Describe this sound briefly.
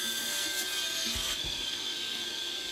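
Wadkin AGS 10-inch table saw, fitted with a 2.2 kW single-phase motor, running with its blade cutting through a thin wooden board.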